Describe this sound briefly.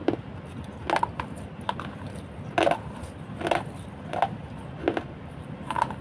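Close-up crunching of a person biting and chewing pieces of a brittle baked-clay cup.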